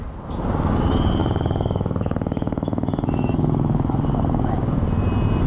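A motor vehicle engine running close by with a fast, even pulsing beat, swelling louder about half a second in. A brief high-pitched beep sounds over it shortly after.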